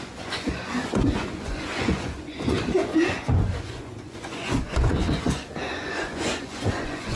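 Several separate soft thumps, the clearest about a second and a half, three and a half and four and a half seconds in, of pillows and stuffed animals being thrown and landing on a bed and floor, with rustling of bedding and toys being handled between them.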